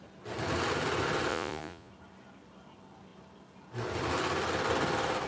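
Baby Lock Imagine overlock machine (serger) running in two short runs of about a second and a half each, with a pause between, stitching trim onto an orange knit t-shirt.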